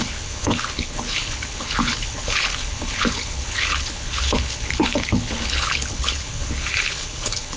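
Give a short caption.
Hand kneading and squishing thick bara (vada) batter with chopped onion, green chilli and ginger in a steel bowl: irregular wet squelching and scraping, with a few short knocks against the bowl.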